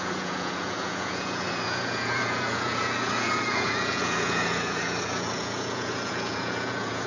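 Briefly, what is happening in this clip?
Carnival ride machinery running with a steady low hum.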